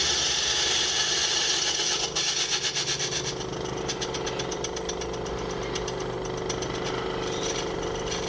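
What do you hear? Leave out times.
Small metal lathe running steadily, turning a cast iron cylinder cover held in its three-jaw chuck.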